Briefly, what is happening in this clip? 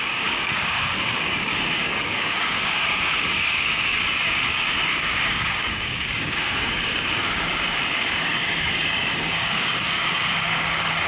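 Airbus A340-300 taxiing past, its four CFM56-5C jet engines running with a steady high whine over a low rumble.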